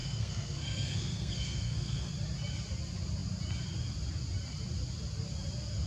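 Forest ambience: a steady high-pitched insect drone, with a few short high chirps in the first few seconds, over a low rumble.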